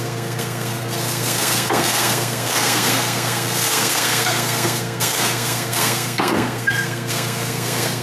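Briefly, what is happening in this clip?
A steady low hum with a few sharp knocks and thumps scattered through it, some of them doubled.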